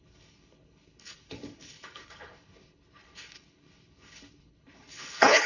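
Pantry items being handled and set down on shelves: scattered light knocks and rustles of packages and containers, with a louder clatter near the end.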